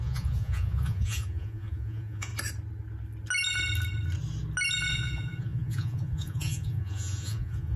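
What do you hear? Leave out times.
Close-miked chewing and slurping of spicy Korean instant hot chicken ramen noodles, with many small wet mouth clicks.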